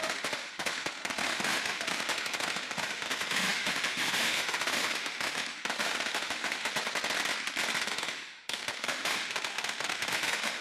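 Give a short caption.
Firecrackers and fireworks going off at ground level: a dense, unbroken crackle of rapid bangs.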